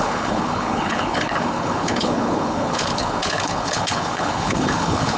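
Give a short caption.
Scattered clicks and light knocks of hard plastic parts handled: a sediment filter cartridge set into a clear plastic filter housing and the housing fitted up to its cap, over a steady background noise.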